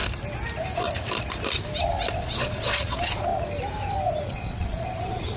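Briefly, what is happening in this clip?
Knife scraping the scales off a fish.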